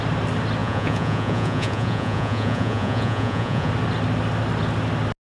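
A steady low mechanical hum, like an engine running, over outdoor background noise with a few faint ticks; the sound cuts off abruptly to silence about five seconds in.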